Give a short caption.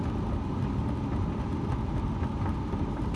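Candy Smart Touch tumble dryer running a load of bedding and towels, a steady whoosh and hum of motor, fan and turning drum, with occasional faint clicks.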